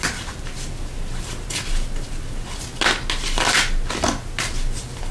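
A deck of tarot cards being shuffled by hand: a few soft, scattered card swishes and taps.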